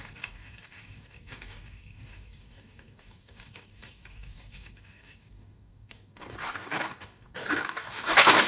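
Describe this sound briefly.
Wet, sticky slime crackling and squelching as slime is squeezed out of a balloon into a bowl of glossy slime.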